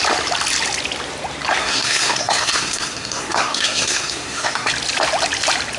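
Stream water splashing and dribbling in irregular strokes as hands rinse raw pork in it, the loudest splash about three and a half seconds in.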